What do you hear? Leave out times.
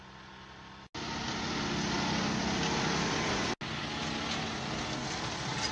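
John Deere tractor's diesel engine running steadily as it pulls a Pöttinger seed drill over tilled soil.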